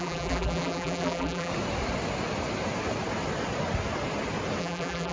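Small rocky river rushing over stones in shallow rapids: a steady, even rush of water.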